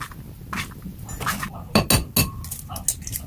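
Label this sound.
kitchen utensils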